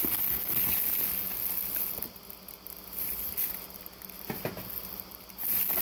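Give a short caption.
Plastic and paper packaging crinkling and rustling as bagged groceries are shifted inside a bubble-wrap-lined box, in three bouts with quieter handling between.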